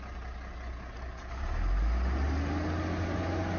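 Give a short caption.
Shantui bulldozer's diesel engine running under load, its pitch shifting.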